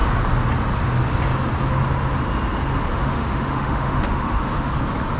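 Street traffic noise: road vehicles running past with a steady low engine hum underneath.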